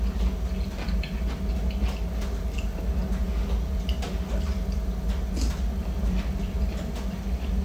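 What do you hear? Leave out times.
Spoon and fork clinking now and then against a ceramic bowl and plate while eating, a few sharp clinks standing out, over a steady low hum.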